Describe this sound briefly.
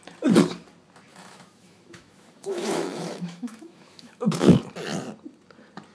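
A baby of about four months laughing and squealing in four short, breathy bursts, with quiet gaps between them.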